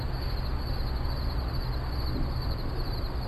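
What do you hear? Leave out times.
Field insects trilling steadily in a high, finely pulsing band, over a constant low rumble.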